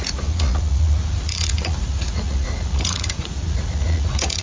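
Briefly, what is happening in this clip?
Socket ratchet clicking in irregular strokes on the power steering pump pulley nut, which won't come loose.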